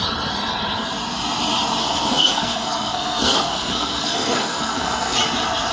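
LNER A3 Flying Scotsman steam locomotive hissing steadily as steam escapes, with three brief louder spurts.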